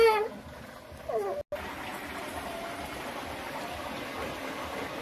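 A cat meowing once, a long call that rises a little and falls, at the start. After a sudden break, only a steady hiss of background noise.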